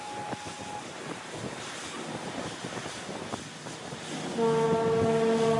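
A ship's horn sounds one steady blast that begins near the end. Before it come the rush of the pilot boat's wake and wind on the microphone.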